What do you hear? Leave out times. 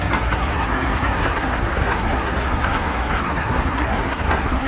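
Steady, unbroken rush of water from floodwater running fast over a road, with no change in level.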